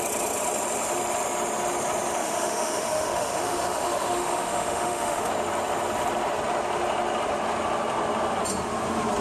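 Metal-turning lathe running steadily while its cutting tool turns a scrap of nylon into a stepped bush. A high whine above the machine noise slides slowly down in pitch over the first few seconds.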